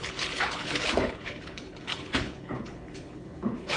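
Kitchen handling sounds: a series of separate knocks and clatters, about half a dozen, as ingredients and containers are handled at a blender, with the loudest knock near the end.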